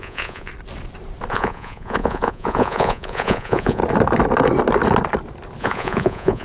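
Close handling noise in a kayak: hands working at gear or a fish, a busy run of short clicks, knocks and rustles that is thickest in the middle.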